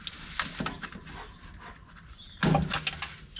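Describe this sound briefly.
Scattered clicks and knocks of a screwdriver working at the plastic clips on a fuel filter's line connections.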